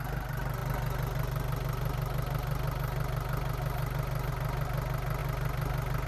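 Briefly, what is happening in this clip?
Iveco Daily camper engine idling steadily just after starting, running on its newly fitted timing belt.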